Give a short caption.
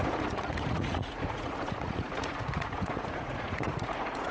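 Mountain bike descending a dirt trail: tyres crunching over dirt and loose stones, with scattered clicks and knocks as the bike rattles over bumps.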